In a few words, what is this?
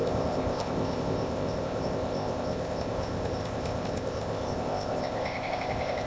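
river water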